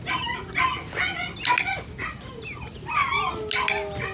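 Three sharp double clicks, about two seconds apart, over birds chirping throughout.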